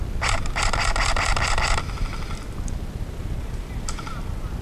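Airsoft rifle firing a quick string of about eight shots over a second and a half, followed by one faint click near the end.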